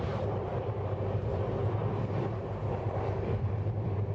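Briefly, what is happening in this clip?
Steady running noise of a Shatabdi Express passenger train heard from inside the coach: a deep, even hum with rumble from the wheels and track.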